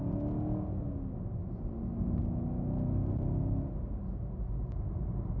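Car cabin noise while driving: a steady low engine and road rumble, with an engine drone that drops away about three and a half seconds in.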